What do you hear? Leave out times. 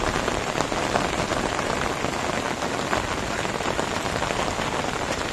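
Heavy rain falling steadily on fields and leafy plants, an even, dense hiss.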